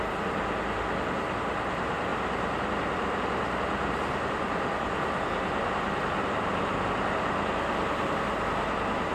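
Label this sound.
diesel locomotive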